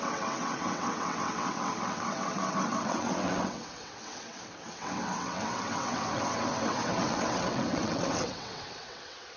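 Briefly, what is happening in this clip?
Corded jigsaw with a fine-tooth blade cutting through 8 mm multiwall polycarbonate sheet, running steadily.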